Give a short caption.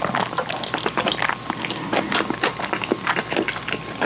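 Close-miked wet chewing and lip smacks of a person eating curry and rice, with frequent sharp clicks, and the wooden spoon scraping and tapping the bowl as she scoops.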